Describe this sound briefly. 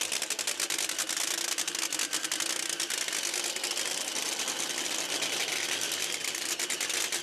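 Supercharged nitromethane engine of a fuel altered drag car running up close, a loud, rapid, even clatter of exhaust pulses.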